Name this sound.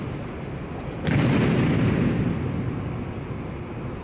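body fall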